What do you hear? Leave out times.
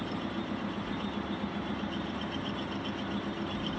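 Metal lathe running steadily with its chuck spinning.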